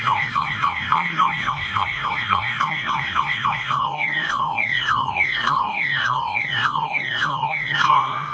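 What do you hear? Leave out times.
Motorcycle anti-theft alarm sounding and cycling through its tones: a fast up-and-down warble.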